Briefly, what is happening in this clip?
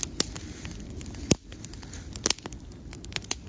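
Wood campfire crackling, with irregular sharp pops over a low, steady hiss of burning.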